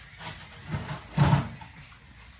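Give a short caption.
Kitchen handling noises.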